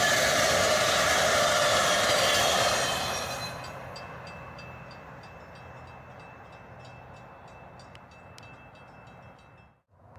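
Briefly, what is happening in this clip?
Passenger train passing at speed, its cars and wheels on the rails loud.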